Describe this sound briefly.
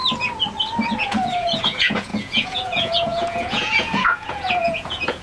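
Young chicks of a frizzle and Músico Brasileiro cross, peeping in many short, high chirps while pecking at a feeder, with scattered sharp pecking clicks.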